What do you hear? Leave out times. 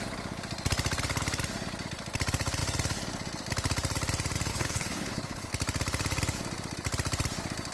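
Small single-cylinder engine of an irrigation water pump starting and running, with water gushing from the pump outlet.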